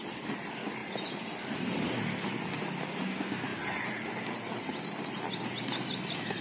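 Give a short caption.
A horse's hooves cantering on soft dirt.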